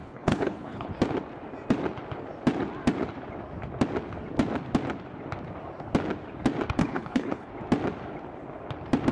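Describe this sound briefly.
Fireworks display.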